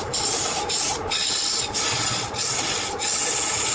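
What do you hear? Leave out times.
Turning tool cutting into a large block of wood spinning on a lathe.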